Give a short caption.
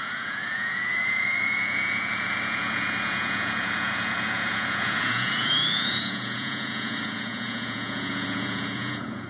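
A 2006 Ford F-250's 6.0 Power Stroke V8 turbodiesel, with a 2003 turbo swapped in and a 4-inch straight-piped exhaust with no cat and no muffler.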